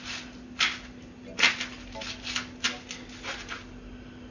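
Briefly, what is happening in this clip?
Slotted spatula scraping along an aluminium foil pan as Doritos nachos are lifted out, the chips crackling and crunching.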